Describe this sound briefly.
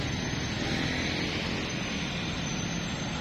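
Steady road traffic noise: vehicles running past with engine hum and tyre noise.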